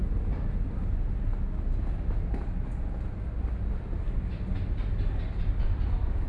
鹽埕區教仁里, Kaoshiung City - Walking in the small roadway
Walking in the small roadway, Traffic Sound
Yancheng District, Kaohsiung City, Taiwan, 13 May, ~21:00